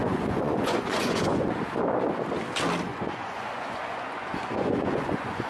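Sprinter van door being pushed shut: a few knocks, then a sharper clack about two and a half seconds in, over wind on the microphone.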